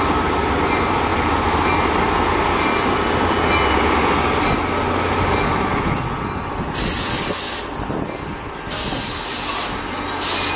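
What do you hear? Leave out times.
Diesel-hauled commuter train standing at a station platform, its locomotive engine running with a steady low rumble.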